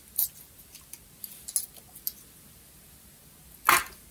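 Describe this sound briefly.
Soft scattered squishes and clicks of fingers squeezing and rubbing a liquid-filled rubber balloon.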